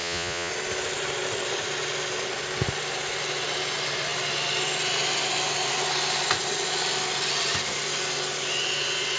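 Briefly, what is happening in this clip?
iRobot Roomba 780 robot vacuum running steadily as it cleans: a low hum and a higher steady whine over an even hiss, not too loud, with a few light knocks now and then.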